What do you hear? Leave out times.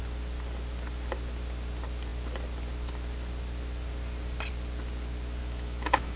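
Small metal clicks and light scrapes of steel tweezers and a screwdriver working a tiny screw into a model railcar's metal frame.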